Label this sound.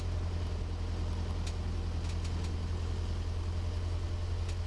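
aircraft engine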